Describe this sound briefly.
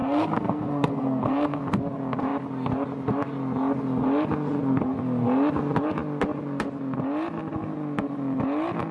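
Nissan Skyline R33's straight-six engine held at high revs.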